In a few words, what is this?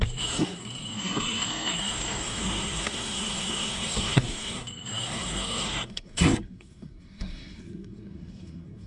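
power tool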